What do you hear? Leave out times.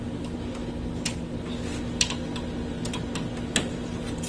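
Three sharp plastic clicks and lighter handling ticks as wire-harness connectors are pushed onto the headers of a CRT TV's circuit board, over a faint steady hum.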